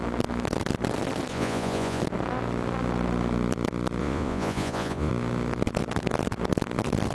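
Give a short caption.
FPV quadcopter's motors buzzing, heard through the crackly analog video feed, with frequent static clicks and dropouts as it flies.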